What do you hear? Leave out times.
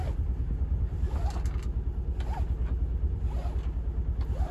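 Steady low drone of the yacht's engine.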